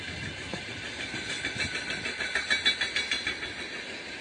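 A train passing, its wheels clattering rhythmically over the rails, loudest a little past the middle.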